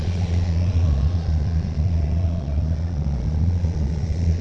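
Can-Am Spyder three-wheeled motorcycles and road traffic running past: a steady deep rumble with hiss over it.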